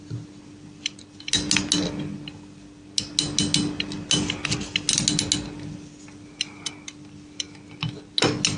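Crown of a DOXA AntiMagnetique pocket watch being wound, its winding ratchet clicking in short runs of quick clicks. A few sharper clicks near the end come from the metal case being handled.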